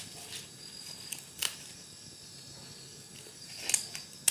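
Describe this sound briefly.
Husks being peeled and torn by hand off a fresh ear of corn: irregular crisp rustling and ripping.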